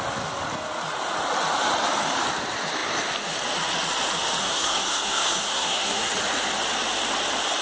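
A shallow rocky stream rushing steadily over a small cascade of rocks.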